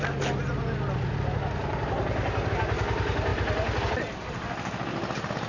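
A motor vehicle engine running with a low, rapid throb, which drops noticeably in level about three and a half seconds in. Voices are heard over it.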